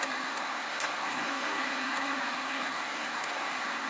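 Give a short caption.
Steady mechanical hum with a few sharp metallic clicks and taps from hand tools working on the van's underside.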